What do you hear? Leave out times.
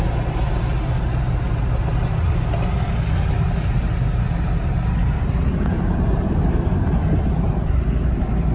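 Car road noise heard from inside the cabin: a low rumble of engine and tyres that builds as the car gathers speed.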